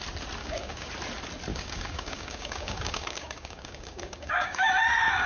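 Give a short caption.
A flock of pigeons flapping their wings as they take off.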